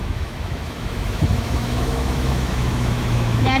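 Motor vehicle engine running in the street, a steady low hum that sets in about one and a half seconds in over low background rumble.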